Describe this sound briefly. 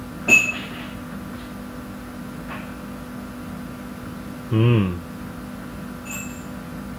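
Steady low room hum made of several fixed tones.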